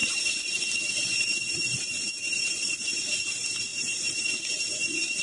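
Squid, prawns and beef sizzling on a hot griddle pan over a gas camping stove: a steady soft hiss with a thin high whine and faint crackles.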